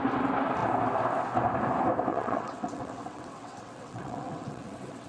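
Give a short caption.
Heavy rain falling.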